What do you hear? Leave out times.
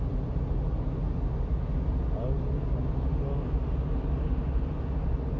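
Steady engine drone and tyre rumble heard inside the cab of a 1-ton delivery truck cruising on a highway.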